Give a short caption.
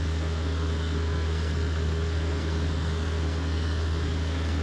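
Small single-engine propeller aircraft's engine and propeller running at steady cruise power, heard from inside the cockpit as a constant low drone that holds the same pitch throughout.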